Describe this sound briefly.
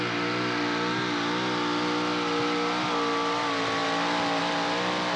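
Modified four-wheel-drive pulling truck's engine running flat out on open exhaust as it pulls the sled.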